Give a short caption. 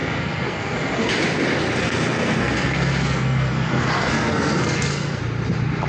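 Steady low hum of a running motor vehicle engine.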